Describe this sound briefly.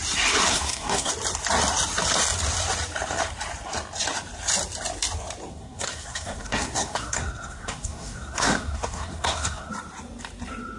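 Small cardboard firecracker box being handled and pried open by hand: rustling and scraping of card with sharp taps and clicks.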